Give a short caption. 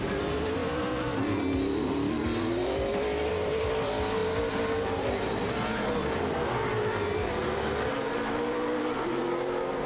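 Pro 4 short-course off-road race truck's engine running hard at racing speed, its pitch rising and falling as the throttle is worked.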